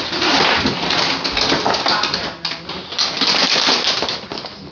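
Boxes and packages being moved around on pantry shelves: rustling with many small clicks and knocks, dying away near the end.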